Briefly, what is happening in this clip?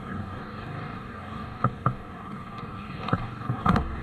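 Bajaj Avenger motorcycle running at low speed on a rough dirt lane, a steady hum.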